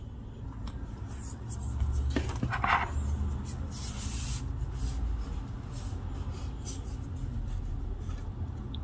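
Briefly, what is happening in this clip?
Hands handling and pressing a tablet's freshly glued back cover, making faint rubbing with a few short scrapes and light clicks.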